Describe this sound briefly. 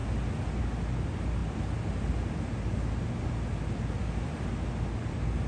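A steady low rumble with an even hiss over it and no distinct events: city noise around rooftop exhaust stacks and ventilation equipment.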